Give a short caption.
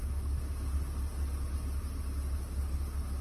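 Scattered handling clicks.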